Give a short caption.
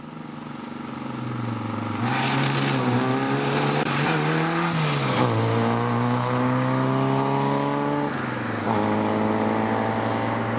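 Small four-cylinder rally car engine accelerating hard.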